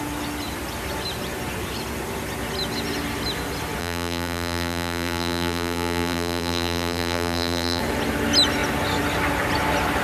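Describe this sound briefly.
Diesel-electric locomotive hauling a coal train, its engine a steady hum that grows steadily louder as the train approaches. Small birds chirp now and then in the background.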